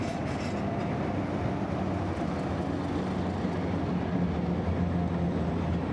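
Diesel locomotive passing close by under power, its engine running steadily, as the passenger coaches behind it roll past on the rails.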